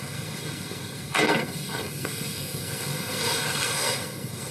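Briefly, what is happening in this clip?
A cooking utensil tapping and scraping inside an enamel pot of pumpkin a few times.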